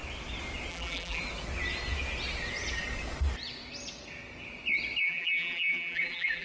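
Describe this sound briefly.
Small birds chirping repeatedly.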